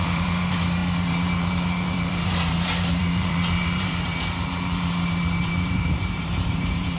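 Steiner 430 tractor running with its Ventrac flail mower: a steady engine drone with a thin high whine above it. The sound cuts off suddenly near the end.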